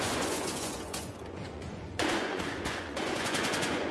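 Near-continuous automatic gunfire from submachine guns in a film battle soundtrack, growing louder about two seconds in.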